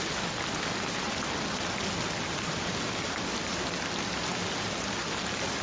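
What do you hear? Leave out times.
Gentle, steady rain falling, an even hiss with scattered individual drop ticks.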